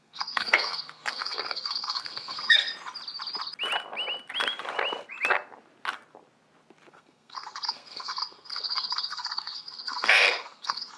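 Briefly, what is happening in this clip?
Bird chirping from DigiBird toy birds and a live Alexandrine parakeet.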